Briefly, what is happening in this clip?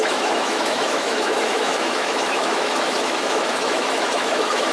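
Steady trickle of running water in an aquarium setup, with a few faint ticks and drips.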